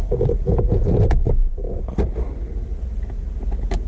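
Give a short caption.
Hands working the plastic gear-selector surround of an automatic car: the two plastic halves snap together, screws go back in, and the lever is moved, giving repeated clicks and knocks.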